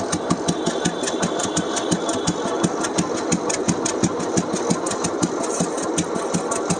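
1998 Royal Enfield Bullet's single-cylinder engine idling, with an even exhaust beat of about six thumps a second. The seller says the engine makes no mechanical noise, only the silencer beat, which is the sign of a healthy, freshly restored engine.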